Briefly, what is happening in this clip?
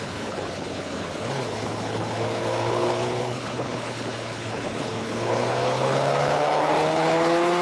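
Suzuki GSX-R 1000 inline-four motorcycle engine heard on board while riding, over wind rush. It runs steadily.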